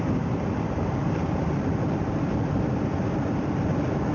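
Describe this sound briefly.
Semi-truck driving at a steady speed: a continuous drone of engine and road noise.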